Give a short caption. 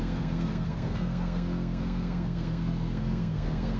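Kawasaki KRX 1000 side-by-side's parallel-twin engine running under way, heard from the cab, its pitch rising and falling repeatedly with the throttle over uneven slickrock.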